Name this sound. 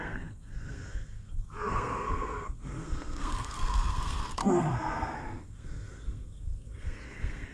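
breathing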